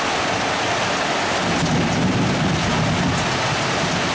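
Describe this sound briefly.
Heavy rain pouring steadily during a thunderstorm, with low rolls of thunder.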